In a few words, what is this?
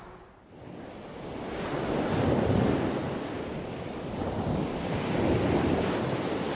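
ocean waves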